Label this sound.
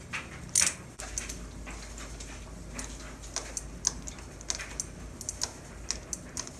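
hand tool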